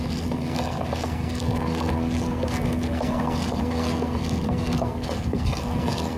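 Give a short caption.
Kayak under way, its drive giving a steady low mechanical hum, with many small irregular ticks over it.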